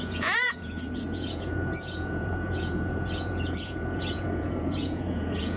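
Backyard birds chirping, with many short high chirps throughout and one loud, short, arching bird call a little under half a second in.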